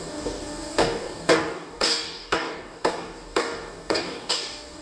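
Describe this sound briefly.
Granite being split in a Steinex hydraulic stone splitter, with a steady machine hum underneath and scattered sharp knocks of stone.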